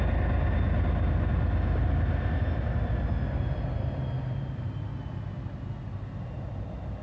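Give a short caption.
Class 57 diesel locomotive 57604's turbocharged EMD two-stroke V12 engine working as it departs.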